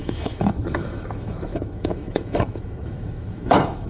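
Small clicks, taps and scrapes of a small cardboard card box being handled and slid open, with one sharper, louder tap near the end.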